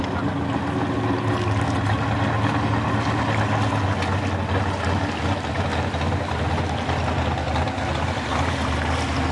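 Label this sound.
outboard motor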